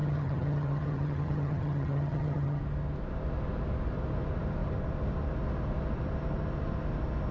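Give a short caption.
Steady cabin drone of a 2000 Ford F350's 7.3-litre turbo-diesel V8 and its tyres at highway cruising speed, heard from inside the cab.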